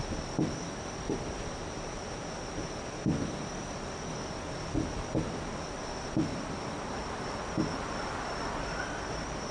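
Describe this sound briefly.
Aerial firework shells bursting in the distance: a series of dull booms, about nine of them, spaced irregularly.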